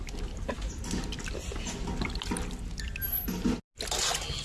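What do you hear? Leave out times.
Raw fish pieces being washed by hand in water in a metal pan: splashing, sloshing and dripping water with scattered clinks and knocks of fish pieces and metal dishes.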